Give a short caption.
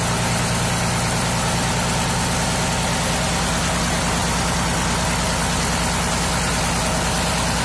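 Tatra 815 8×8 truck's air-cooled V12 diesel engine idling steadily, just started after a rebuild with new piston rings on all twelve cylinders.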